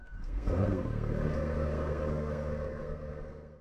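A car engine revving up: its pitch climbs for about a second, then holds at a steady high rev and fades out just before the end.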